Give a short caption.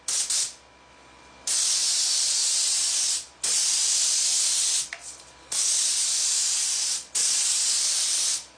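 HVLP spray gun spraying satin lacquer onto cabinet panels, its trigger pulled in repeated bursts of hiss that start and stop sharply.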